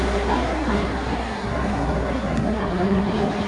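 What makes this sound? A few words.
truck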